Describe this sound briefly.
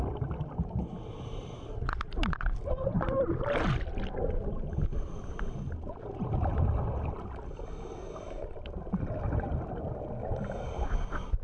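Scuba diver breathing through a regulator, heard underwater.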